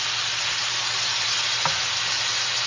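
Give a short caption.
Strips of boneless pork loin sizzling steadily in a hot wok, searing hard enough to send up smoke.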